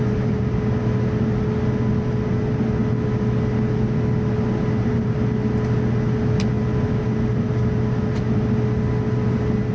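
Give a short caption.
Steady engine and airflow noise inside a Boeing 787-9 airliner's cabin during descent.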